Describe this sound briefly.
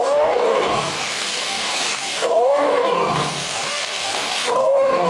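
Male lion roaring in a bout.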